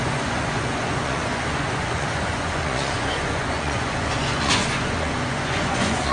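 A passenger train standing at a platform with its engine running, giving a steady low hum, and a short hiss about halfway through.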